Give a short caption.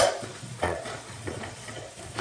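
Allen key turning the set screw under a chrome slip-on tub spout: a few light metal clicks and scrapes.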